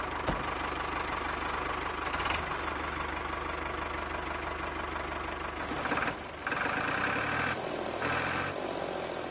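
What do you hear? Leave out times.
Engine running steadily with a deep, even thrum.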